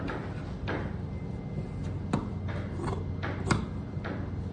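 Large tailor's shears snipping through shirt cloth laid on a cutting table: a series of short, sharp, irregular snips, about two a second, one louder than the rest near the end.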